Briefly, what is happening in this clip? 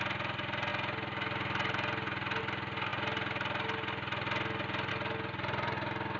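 A tractor's diesel engine running steadily with a low clattering note.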